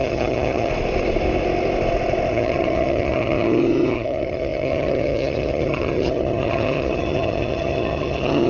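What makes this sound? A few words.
moped engine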